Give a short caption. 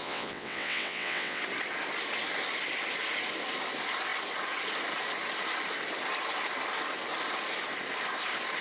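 Train running at speed heard from an open carriage window: a steady rush of wind and running noise.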